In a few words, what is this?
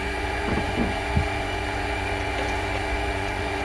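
milling machine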